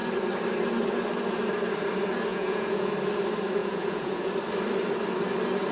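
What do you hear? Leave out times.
Many bees buzzing inside a beehive: a dense, steady hum.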